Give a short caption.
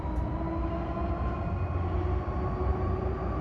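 MTR M-Train electric multiple unit accelerating away from a station, heard from inside the carriage: the traction motors whine in several tones that rise steadily in pitch over a steady wheel-and-track rumble, with a couple of sharp clicks along the way.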